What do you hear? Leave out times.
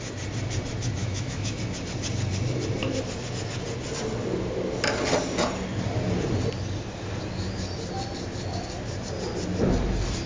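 Steady hand rubbing of a rusty steel thread-snip blade with a small folded abrasive: quick, even scraping strokes of abrasive on metal.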